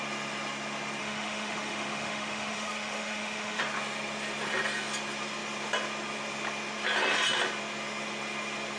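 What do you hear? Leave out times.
Steady machine hum throughout, with scattered metal knocks and clanks from a floor jack and a steel bar being worked against a heavy milling machine's base.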